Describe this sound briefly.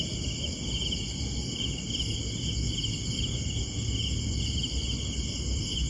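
Crickets trilling continuously: several insects at different pitches overlapping into a steady, faint night chorus, with a low rumble underneath.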